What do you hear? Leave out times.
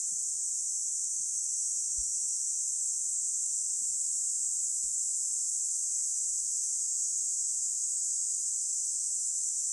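A steady, dense, high-pitched chorus of insects running without a break. A few faint taps and rustles sound close by underneath it.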